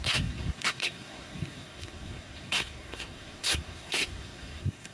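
A series of short, sharp rasping rubs, about eight separate strokes a few tenths of a second each, from hands working a green plastic strip against a cut jackfruit.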